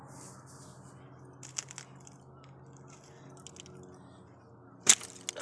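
A steady low hum with faint scattered ticks, then a sharp knock about five seconds in and a man's short exclamation falling in pitch.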